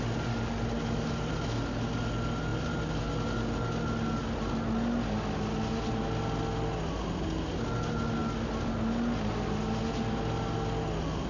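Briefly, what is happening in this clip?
A truck-mounted leaf vacuum and several backpack leaf blowers running at once: a steady, loud engine din, with engine pitches rising and falling as the blowers are throttled up and down.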